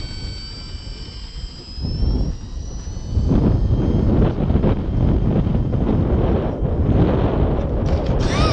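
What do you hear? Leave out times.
Gusting wind buffeting the microphone, with the thin high whine of a small RC auto-gyro's motor and propeller running underneath.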